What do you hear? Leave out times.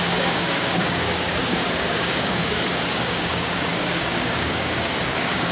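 Steady rushing splash of a small waterfall tumbling over rocks into a pool, with a faint low hum underneath.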